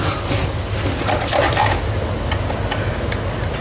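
A few soft, irregular clicks and knocks as a telephone handset is picked up and handled, over a low steady hum.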